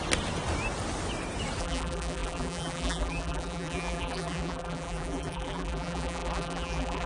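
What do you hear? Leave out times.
Outdoor natural ambience.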